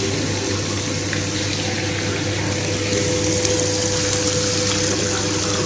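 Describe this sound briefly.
Water running from a pipe into the bowl of a bakery dough mixer, filling it: a steady pouring and splashing, with a steady low hum underneath.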